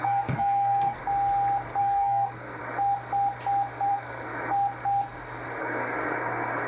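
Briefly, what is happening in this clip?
Very slow Morse code (CW) from a shortwave receiver: a single steady beep keyed on and off at about 7 or 8 words per minute over band hiss, the automatic beacon of experimental station WI2XJP repeating its callsign, location and grid locator.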